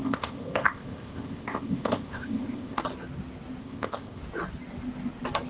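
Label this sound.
computer mouse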